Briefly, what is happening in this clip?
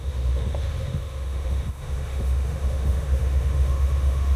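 1977 Chevrolet C20 pickup's 454 big-block V8 running at low speed as the truck pulls forward, a steady low engine note.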